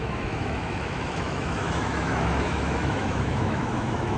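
Steady city street traffic noise, swelling a little in the middle.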